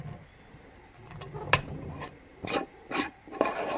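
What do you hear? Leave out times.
A glass mason jar with a metal screw lid handled on a wooden table.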